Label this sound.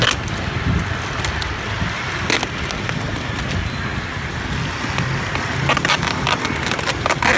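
tape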